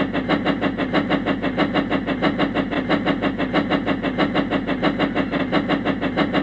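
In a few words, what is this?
steam locomotive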